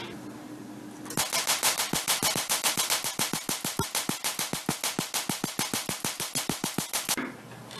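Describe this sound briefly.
Homemade Tesla coil firing sparks: loud, sharp snapping discharges.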